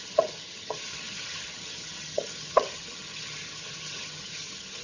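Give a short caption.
Ground beef sizzling in a hot frying pan of garlic and oil.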